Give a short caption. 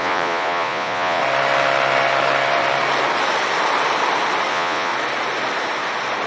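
Motorcycle engine running at steady road speed, heard under a heavy, steady rush of wind on the onboard microphone; the low engine note shifts slightly in pitch now and then.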